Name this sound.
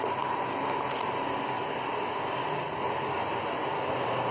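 budgie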